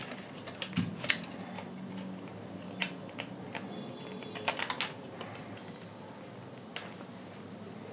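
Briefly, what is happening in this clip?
Plastic clicking as the outer shell of a JBL Flip 2 Bluetooth speaker is pried and pulled off its body: scattered sharp clicks, some in quick little clusters.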